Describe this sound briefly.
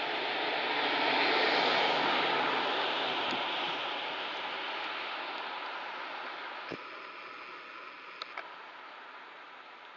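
Two passing vehicles: the rushing noise of a car's tyres and engine swells and fades slowly.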